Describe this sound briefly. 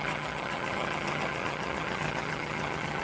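Truck engine sound idling steadily.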